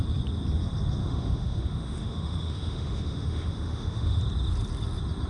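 Insects trilling in a steady high chorus over a low rumble on the action camera's microphone.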